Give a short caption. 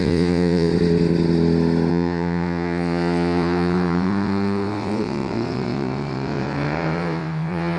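Motorcycle engines passing one after another, their revs rising and falling as they shift gears through the bends.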